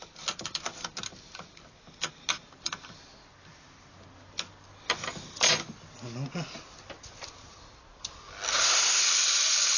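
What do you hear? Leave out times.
Scattered metal clicks and knocks as a GRAND chainsaw attachment is fitted and its nut tightened on an angle grinder.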